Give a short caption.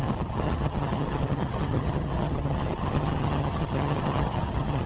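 Steady wind rush over a helmet-mounted camera on a Honda Varadero motorcycle cruising at road speed, with its V-twin engine and tyre noise underneath, unchanging throughout.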